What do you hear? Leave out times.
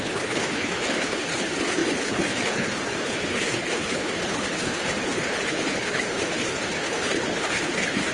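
Small forest river flowing: a steady, unbroken babbling rush of water.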